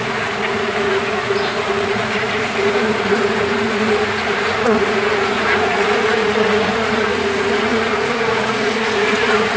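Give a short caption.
Mandaçaia stingless bees (Melipona quadrifasciata) buzzing steadily in their opened, disturbed hive, a wavering hum with two brief sharp clicks.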